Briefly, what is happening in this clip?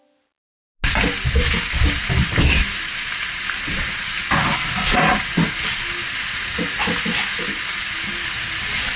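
Beef mince and onions sizzling in a frying pan as a wooden spoon stirs them, its edge scraping and knocking against the pan at irregular moments.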